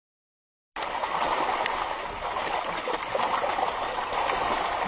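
Water churning and splashing at the surface, a steady wash of sound with small ticks. It comes in abruptly about a second in, after a short stretch of dead silence.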